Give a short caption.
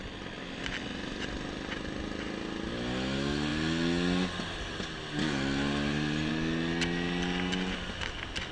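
Small scooter engines running on the move.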